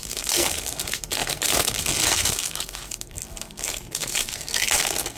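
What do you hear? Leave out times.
Foil trading-card pack wrappers being torn open and crinkled by hand, an irregular run of crackling rustles.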